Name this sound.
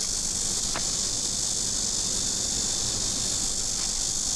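insects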